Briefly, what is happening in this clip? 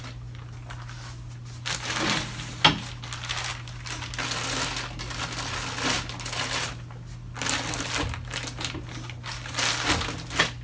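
Clear plastic wrapping around a large paper roll crinkling and rustling as it is handled, with a few sharp knocks.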